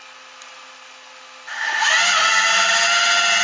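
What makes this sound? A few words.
tow truck winch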